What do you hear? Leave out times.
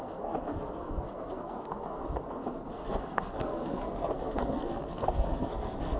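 Mountain bike rolling over a rocky riverbed trail of loose stones: a continuous rumble of tyres on rock and gravel, broken by frequent sharp knocks and clatters as the bike jolts over stones, with wind buffeting the microphone.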